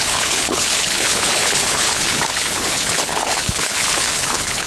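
Rain falling steadily while broken, ice-coated tree branches and leaves rustle and crackle underfoot as someone clambers through them, with a dull thump a little past the middle.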